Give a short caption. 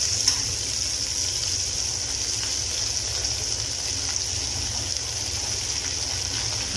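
Hot oil sizzling steadily as chickpea falafel balls deep-fry in a kadhai.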